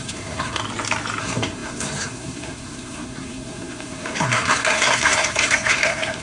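Close-miked chewing of a lemon pepper chicken wing, with small clicks and wet mouth sounds. A little past the middle comes a louder, wetter noisy stretch of about two seconds, then quieter clicks.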